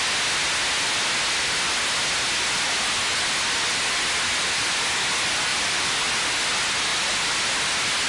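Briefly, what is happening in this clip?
Launcher E-1 3D-printed, regeneratively cooled rocket engine firing steadily in a long-duration hot-fire run: a loud, even rushing noise, heaviest in the upper register, with no change in pitch or level.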